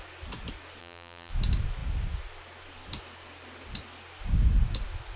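Computer mouse clicks, single and in quick pairs, scattered over a steady background hiss, with a few soft low thumps.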